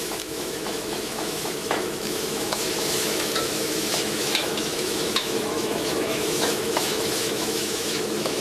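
Food sizzling in a wok over a high gas flame as a metal ladle stirs it, scraping and clinking against the pan in many short knocks. A steady low noise runs underneath.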